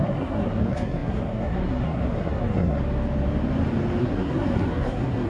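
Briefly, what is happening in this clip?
Volvo B7TL double-decker bus heard from inside while it drives: a loud, hoover-like cooling-fan whine over the engine and road rumble. The whine steps down and up in pitch several times.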